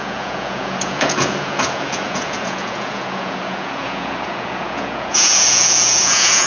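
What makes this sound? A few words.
air brake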